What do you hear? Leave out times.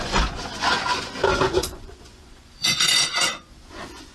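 A utensil scraping and knocking against a frying pan of steak in several separate bursts of clatter.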